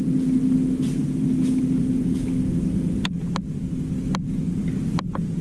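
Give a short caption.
A motor running with a steady low hum, with a few sharp clicks over it.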